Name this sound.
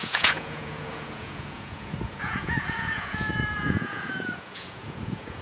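rooster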